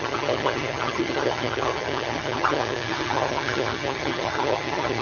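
Aquarium water bubbling and crackling continuously, with a steady low hum underneath.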